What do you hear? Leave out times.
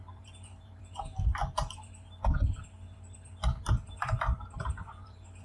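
Typing on a computer keyboard: irregular keystrokes in short bursts with brief pauses between.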